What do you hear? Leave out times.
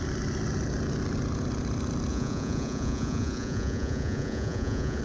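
1941 Boeing Stearman biplane's radial engine running steadily in cruise, a loud even drone with a rush of wind over the open cockpit.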